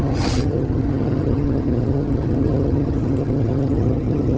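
Several motorcycle engines idling steadily while stopped together. A short hiss cuts in about half a second in.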